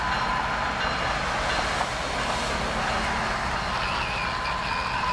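Diesel locomotive engine of a GE ES44AC running with a steady low rumble, a steady high whine over it that dips slightly in pitch near the end.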